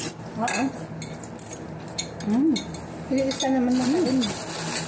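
A metal fork clinking and tapping on a plate, with a few short wordless vocal sounds from a woman as she eats a hot green chili pepper.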